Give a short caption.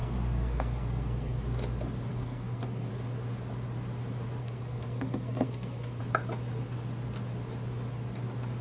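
Scattered light metal clicks and taps of a socket and extension as the recoil starter's bolts are run in by hand, over a steady low hum.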